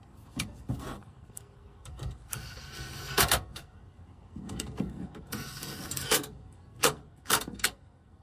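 Makita cordless driver running in several short bursts as it drives the tail light's mounting screws, the longest burst about a second long about two and a half seconds in, with sharp clicks and knocks in between.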